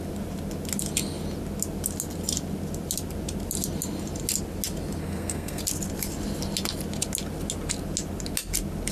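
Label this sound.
mouse switch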